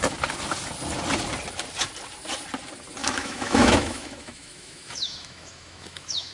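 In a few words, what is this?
bird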